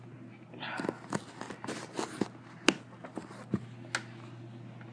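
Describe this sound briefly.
Handling noise of a small portable MP3 player being held and its buttons worked.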